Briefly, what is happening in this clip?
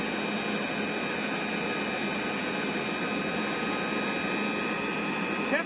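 Electric air blower running steadily with a whine, pumping air into a giant latex balloon.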